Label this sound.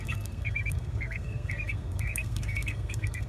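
duckling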